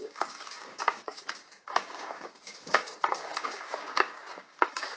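Plastic blister packaging of a diecast toy car being crinkled and pried at by hand: irregular crackles and sharp clicks of stiff plastic.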